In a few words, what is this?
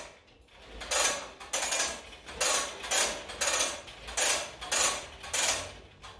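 air hose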